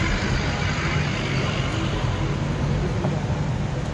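Steady background rumble and hiss of street traffic.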